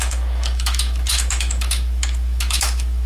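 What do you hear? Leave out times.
Typing on a computer keyboard: irregular key clicks, a few at a time, over a steady low hum.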